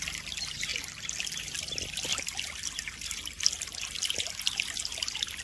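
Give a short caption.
Steady trickle of water pouring into a koi pond.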